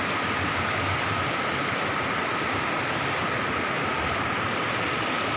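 Steady rushing of a mountain stream cascading over boulders at a small waterfall.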